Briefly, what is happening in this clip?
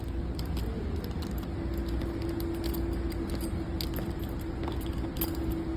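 Steady low hum with a held tone, and many small clicks and jingles scattered throughout.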